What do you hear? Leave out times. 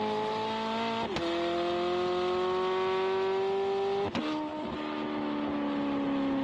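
McLaren 720S twin-turbo V8 through a non-valved titanium double X-pipe exhaust with free-flow downpipes, heard close up from a bumper-mounted camera while driving. The engine note climbs and falls repeatedly, jumping in pitch at each gear change.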